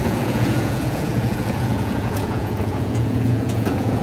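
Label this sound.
vehicle engine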